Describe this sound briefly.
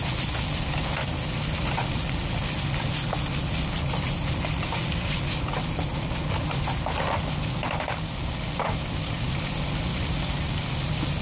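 Sliced sausage frying in a nonstick skillet with a steady low sizzle.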